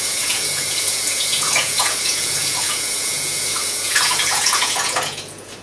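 Kitchen tap running steadily, filling a small bowl with water. The flow changes about four and a half seconds in and then shuts off shortly before the end.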